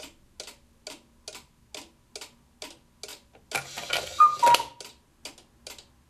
The sound of two antique cuckoo clocks taken on Tascam DR-05 by me.
grandfather-clock, tick, time, clock, cuckoo, ticking, tick-tock